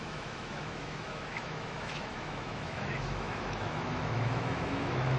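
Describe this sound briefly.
Onboard running sound of a KiHa 75 diesel railcar.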